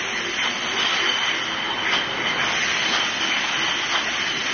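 Bottle-washing machine running: a steady hiss with a thin high whine, and glass bottles clinking lightly now and then as they are fed in.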